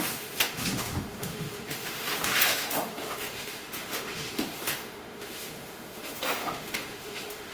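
Handling noises from a small silver clutch purse and its strap: scattered clicks and knocks, with a denser rustling clatter around two seconds in.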